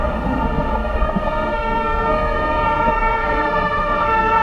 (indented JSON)
{
  "title": "Prinzessinengärten, Moritzplatz, Berlin, Deutschland - slightly subterranean soundscape",
  "date": "2022-05-20 18:45:00",
  "description": "Sounds of unclear origin mix with familiar sounds of the Berlin Rush hour, inkl. ambulance\n(Sony PCM D50, DIY mics)",
  "latitude": "52.50",
  "longitude": "13.41",
  "altitude": "34",
  "timezone": "Europe/Berlin"
}